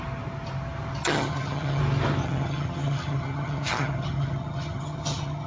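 Dishwasher top cover panel clicking free of its clips and sliding off the machine. There is a sharp click about a second in, a second click near four seconds, and a low sliding noise between them.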